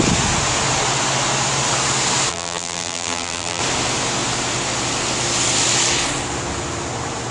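Steady hiss-like background noise with a low hum, and a brief low bump just after the start.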